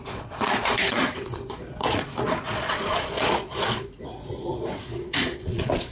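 A small cardboard box being slid open, its inner tray rubbing and scraping out of the sleeve, with a few sharp clicks and taps of handling: two about half a second in, the rubbing in the middle, another near the end.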